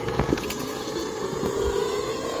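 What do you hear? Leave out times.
Ryobi battery-electric zero-turn riding mower driving on concrete.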